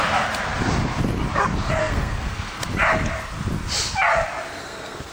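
A dog giving about half a dozen short barks and yips, which stop about four seconds in, over a low rumble on the microphone.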